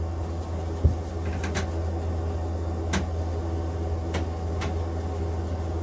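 Spice jar being shaken, giving a few scattered light ticks, with a dull knock about a second in, over a steady low hum.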